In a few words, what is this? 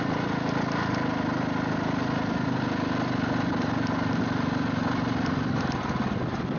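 motorcycle engine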